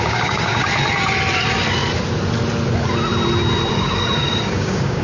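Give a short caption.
Axial SCX10 Land Rover Defender 110 scale RC crawler driving slowly over a dirt trail, its electric motor and gears whirring under a steady low rumble.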